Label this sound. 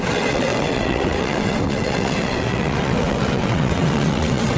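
freight train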